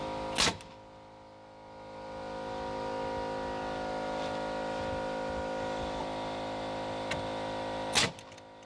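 Banks pneumatic framing nailer firing twice into cedar framing, one sharp shot about a second in and another near the end. Between the shots a motor runs steadily underneath.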